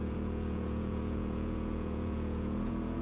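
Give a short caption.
Polaris RZR side-by-side engine running on the trail.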